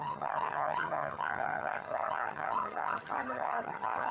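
Dachshund puppies yipping in play: a rapid, unbroken run of short high yips, about three a second.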